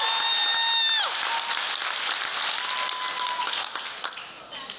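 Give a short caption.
Audience applauding and cheering.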